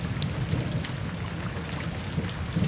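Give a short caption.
Rain pattering, with sharp drip ticks.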